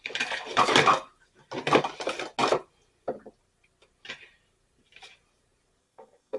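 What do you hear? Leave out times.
Dishes and cutlery clattering and clinking on a countertop as food is served onto plates.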